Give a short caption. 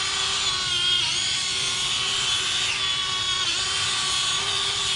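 Electric drive motors and gearboxes of a Double E Volvo EC160E remote-control toy excavator whining steadily as it crawls on its tracks over rough, muddy ground.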